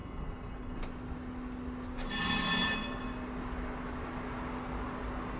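Tram rolling along street track with a steady low hum from its drive. About two seconds in, a bright ringing tone sounds for about a second, the loudest thing heard.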